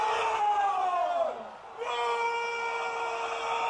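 A football commentator's long, drawn-out shout as a free kick is taken: one call that rises and falls in pitch, a brief break a little after a second and a half, then a second note held high and steady.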